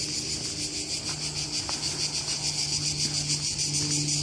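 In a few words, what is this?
insects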